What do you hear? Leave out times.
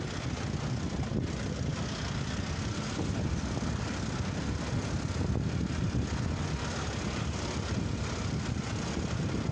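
Steady, rough, low rumbling noise of riding in a moving vehicle, with wind buffeting the microphone.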